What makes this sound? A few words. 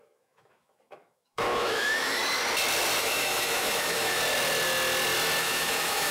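chop saw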